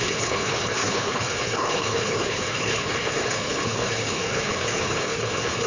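Thick chickpea and coconut paste bubbling and sizzling in hot oil in a pan as it heats through: a steady hiss with a few faint pops.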